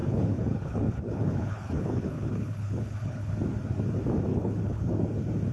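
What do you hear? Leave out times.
Passenger express train running at speed, heard from an open coach door: a steady low rumble with the irregular clatter of wheels on the track and wind.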